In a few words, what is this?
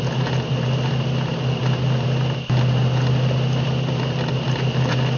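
engine, water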